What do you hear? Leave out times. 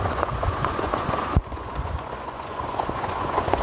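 Heavy rain falling, a dense steady patter of drops, with the level dipping briefly a few times.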